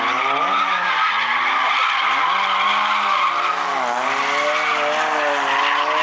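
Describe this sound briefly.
Toyota AE86 Corolla drifting: its engine revs up and down over and over, while the tyres squeal and skid sideways on the tarmac.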